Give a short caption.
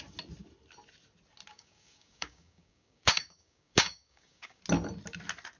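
Metal tools and stroller wheel parts being handled on a concrete floor.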